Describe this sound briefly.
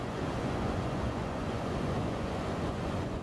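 Waterfall pouring into a foaming plunge pool: a loud, steady rush of water, with a few brief dips in level.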